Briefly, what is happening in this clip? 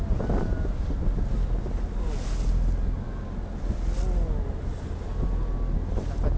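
Small wooden fishing boat underway in choppy water: its engine drones steadily beneath heavy wind buffeting on the microphone and the splash of waves against the hull.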